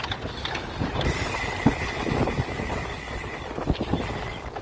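Mountain bike rolling over a rough street, heard from a chest-mounted phone: wind buffeting the microphone over the rattle of the bike, with scattered clicks and knocks.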